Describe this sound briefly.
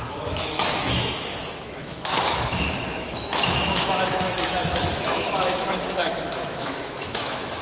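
Sports hall ambience between badminton rallies: voices chattering.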